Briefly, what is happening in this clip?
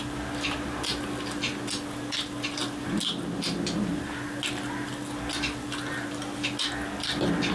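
Close-miked chewing and lip-smacking of rice and egg, with fingers squishing rice on a plate.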